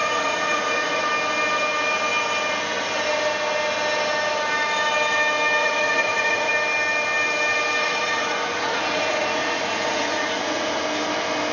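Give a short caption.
Three-spindle CNC router's spindles running and routing solid wood parts, a steady mechanical whine made of several high steady tones over a rushing noise.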